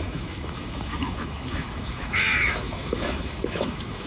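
Mostly quiet, broken a little past halfway by a single short harsh crow's caw, followed by a few soft taps.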